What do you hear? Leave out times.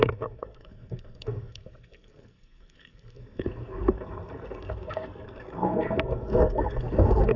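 Muffled underwater sound while swimming over a shallow rocky bottom: water sloshing and gurgling past the camera, with a low rumble and scattered clicks and knocks.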